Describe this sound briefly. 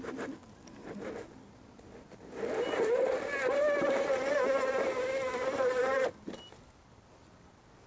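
Inmotion V11Y electric unicycle's hub motor whining under heavy load as its tyre spins in loose dirt on a hill climb.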